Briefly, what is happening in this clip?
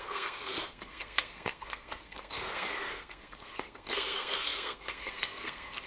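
A person chewing a mouthful of fried food in several bouts, with small clicks between them.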